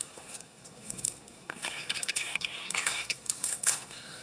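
Metal kitchen tongs clinking and tapping against a ceramic plate and a metal baking tray, a quick irregular string of light clinks.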